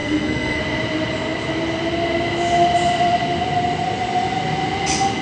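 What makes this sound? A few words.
train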